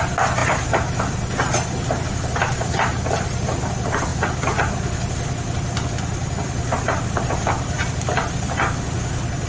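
Wooden spatula scraping and knocking against a nonstick pan as a thick, crumbly ground-peanut mixture is stirred, in quick irregular strokes that die away about nine and a half seconds in. A faint steady low hum runs underneath.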